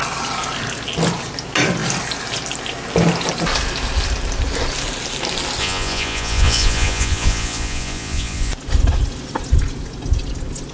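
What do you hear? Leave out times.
Sliced beef brisket and leeks sizzling and being stirred in a frying pan, a loud steady hiss.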